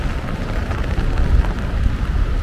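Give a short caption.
Steady rain falling, with scattered close drops ticking, over a continuous low rush of canyon water.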